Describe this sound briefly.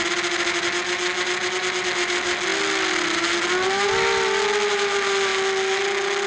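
QAV250 quadcopter's four Sunnysky 2300KV brushless motors spinning 5x4 propellers, heard from the onboard camera as a loud, steady buzzing hum.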